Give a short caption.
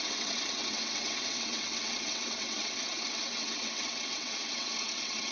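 Clockwork automaton's brass clock movement running.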